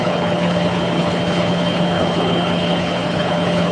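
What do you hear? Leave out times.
Plastic film squeezing dryer (dewatering machine) running steadily while pressing water out of wet PP/PE film: a steady machine hum with a constant high whine.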